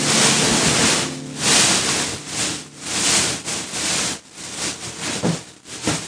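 Rustling and handling noise in uneven swells that rise and fade, then cut off suddenly near the end.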